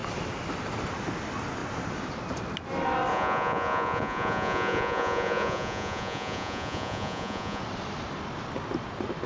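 Diesel locomotive horn sounding one long multi-note blast of about three seconds, starting about two and a half seconds in, over the steady rumble of an approaching freight train.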